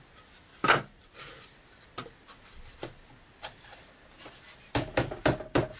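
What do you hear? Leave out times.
Handling of tools and softwood timber on a wooden workbench.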